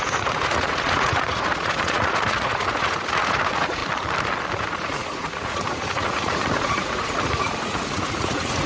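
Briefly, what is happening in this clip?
Running noise of a moving passenger train heard at an open coach door: a steady rush of wind and wheels on the rails, with constant fine rattling.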